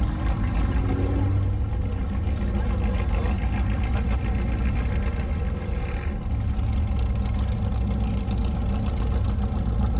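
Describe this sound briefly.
Lamborghini Huracán's V10 engine running at a slow cruise, a steady low drone.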